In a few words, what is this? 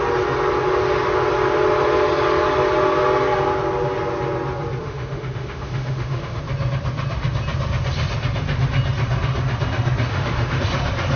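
steam whistle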